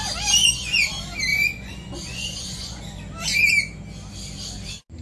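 White cockatoos calling: a run of shrill, sweeping squawks and chattering calls, loudest at the start and again about three and a half seconds in, stopping suddenly about four and a half seconds in.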